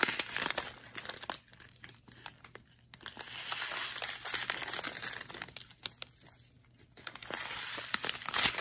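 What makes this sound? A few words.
plastic bag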